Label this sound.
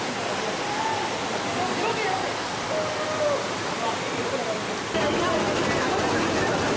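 waterfall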